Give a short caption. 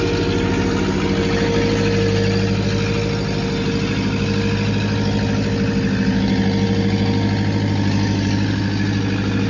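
Gehl skid loader's diesel engine running steadily at a constant speed while it carries a heavy tractor tyre.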